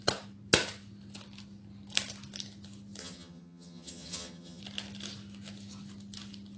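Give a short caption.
Small plastic zip bag of diamond painting drills crinkling and rustling as it is handled and tipped over a plastic pill organiser.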